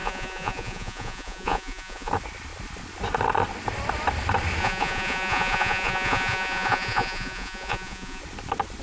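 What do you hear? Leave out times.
Wind rushing over an action camera's microphone in flight on a tandem paraglider: a steady low rumble and hiss, with scattered clicks and taps throughout.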